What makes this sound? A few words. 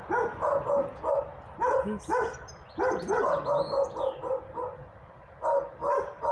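dog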